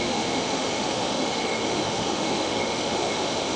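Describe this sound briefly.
Mirage jet fighters' engines running loudly on the apron, a steady jet roar with high whines.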